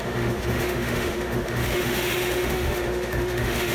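APQS Millennium longarm quilting machine stitching, with a steady motor hum under an uneven low rumble from the needle mechanism.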